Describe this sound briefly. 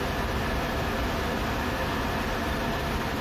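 Steady background hum and hiss from running machinery, unchanging throughout, with a faint steady high tone.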